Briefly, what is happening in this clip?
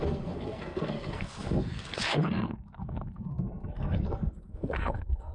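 Wind and sloshing water on the microphone.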